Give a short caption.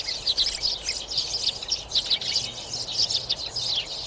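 Sparrows chirping: a dense, continuous chatter of many short, high chirps overlapping one another.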